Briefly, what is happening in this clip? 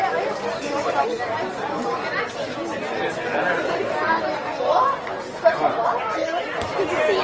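Chatter of several spectators talking at once, the voices overlapping so that no words stand out.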